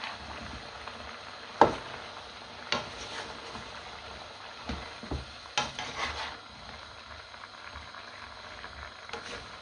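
A plastic spatula stirring and turning sliced aubergine, peppers and onion in a nonstick wok, knocking and scraping against the pan several times, the loudest knock about two seconds in and most of them between two and seven seconds. Under it a faint steady sizzle of the vegetables cooking.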